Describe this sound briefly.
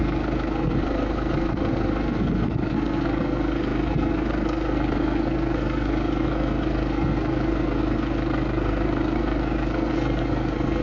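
Vehicle engine idling steadily, heard from inside the car, with a few short clicks and knocks over it.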